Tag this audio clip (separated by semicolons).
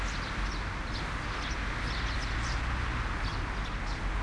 ambience; street; binaural; birds; city; street-noise; ambient; field-recording; traffic